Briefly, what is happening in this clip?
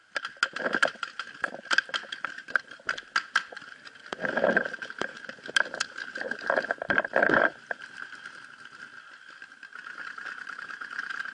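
Paintball markers firing in rapid strings of sharp pops.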